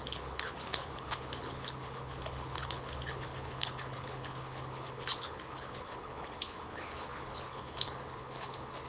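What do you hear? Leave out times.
Close-miked chewing of lobster meat: many small wet mouth clicks and smacks at uneven intervals, over a faint steady low hum.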